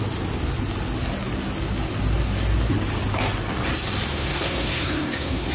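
Ladle stirring and mashing cooked gongura leaves in a clay pot: a few faint scraping strokes, starting about three seconds in.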